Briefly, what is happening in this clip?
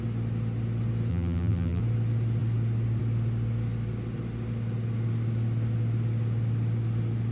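Steady drone of the Cessna 402C's twin piston engines and propellers heard inside the cabin.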